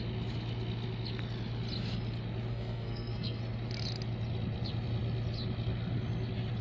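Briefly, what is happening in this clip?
Boat engine running steadily with a low, even hum.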